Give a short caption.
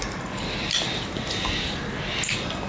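Eating rice and fish curry by hand from a stainless steel plate: wet squishing as fingers mix the rice, with chewing and a few sharp clicks.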